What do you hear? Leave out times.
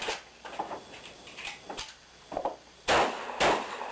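Rapid semi-automatic gunfire from several shooters firing at once.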